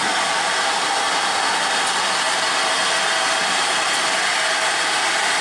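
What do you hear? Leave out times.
Railway carriages rolling past close by behind a steam locomotive: a steady rushing rumble of wheels on rail that slowly grows louder.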